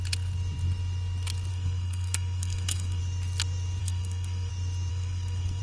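Steady low background hum with a few faint, scattered small clicks.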